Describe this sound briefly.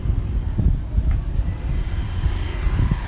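Busy street ambience.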